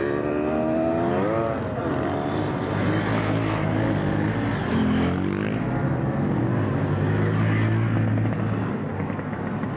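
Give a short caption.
Several motorcycle engines running and revving: the pitch climbs and falls again and again as the bikes accelerate and ease off, with a steady engine hum underneath.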